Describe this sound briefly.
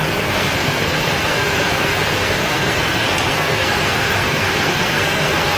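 Steady flight-deck noise of an Airbus A320 in flight: an even rush of air with a faint steady hum under it.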